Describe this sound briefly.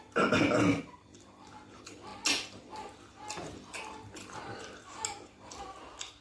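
Close-mic'd eating sounds of people eating pounded yam and pepper soup by hand: wet chewing, lip smacks and sucking clicks.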